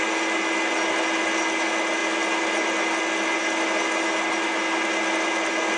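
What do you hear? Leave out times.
Metal lathe running under power during a turning pass with a carbide insert bit on a steel shaft: a steady, even machine whine with a few constant tones.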